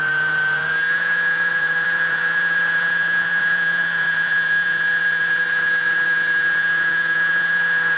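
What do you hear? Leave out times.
Electric motor and propeller of an FPV model aircraft, recorded on board, whining steadily at a high pitch.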